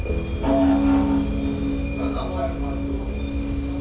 boxberg, transnaturale, installation, klangplateau
soundmap d - social ambiences and topographic field recordings